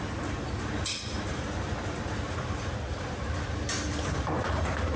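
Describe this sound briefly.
Brunswick automatic pinsetter cycling.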